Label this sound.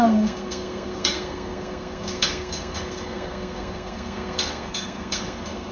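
cat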